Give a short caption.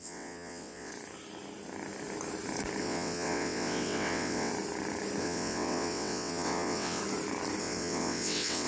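Kitten purring steadily, with faint clicks and taps scattered over it.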